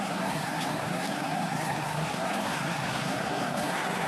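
Steady low motor drone, like an engine running nearby, growing a little louder near the end.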